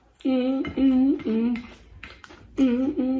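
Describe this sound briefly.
A woman humming wordless "mm" notes in three short phrases of two or three notes each, with pauses between, a hum of enjoyment while eating.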